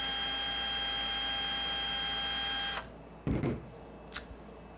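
Cordless Milwaukee drill driver backing out a screw from an RC truck chassis, its motor whining at a steady pitch, then stopping suddenly about three seconds in. A sharp knock follows, the loudest sound, then a couple of light clicks.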